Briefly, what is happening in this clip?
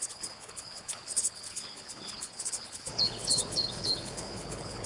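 Crickets chirping steadily in a quiet nature ambience.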